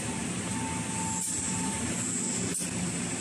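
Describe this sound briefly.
Paper towel rewinding line machinery running at steady speed.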